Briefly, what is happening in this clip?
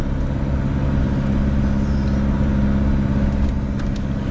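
Car engine and road noise heard from inside a moving car.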